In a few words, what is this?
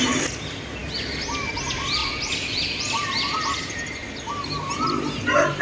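rooster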